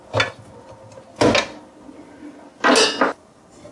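Three short clicks and scrapes of SATA cable plugs being handled and pulled from a desktop PC's motherboard. The loudest comes about one and a half seconds in, and a longer plastic scrape follows near three seconds.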